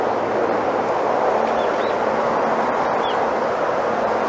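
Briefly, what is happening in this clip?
Wind blowing steadily through a bamboo grove, the swaying leaves and stems giving an even, rushing rustle.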